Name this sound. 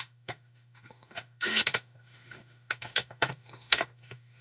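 ignition switch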